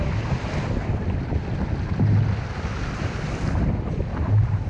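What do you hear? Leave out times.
Water rushing and splashing along the hull of an outrigger canoe under way, with heavy wind buffeting on the microphone that comes in a few stronger low gusts.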